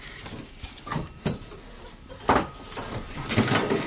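Old serpentine belt being slipped off the engine's pulleys by hand, with a few sharp knocks and clatters of handling, the loudest about halfway through.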